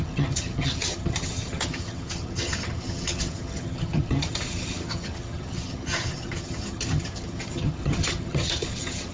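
Baseball trading cards being handled and sorted on a table: faint scattered rustles and soft clicks of cards against each other, with a couple of sharper taps near the end.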